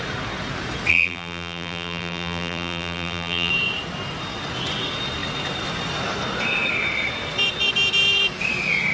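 Steady road traffic running, with vehicle horns honking in short toots several times over it; the loudest is about half a second in.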